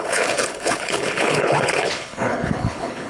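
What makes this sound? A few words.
handling noise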